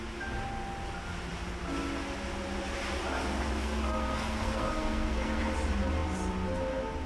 radio aporee - quiet evening
a quiet evening, sounds from the street, something is present. beethoven trio playing in the back.
Berlin, Deutschland, 17 July 2011, ~22:00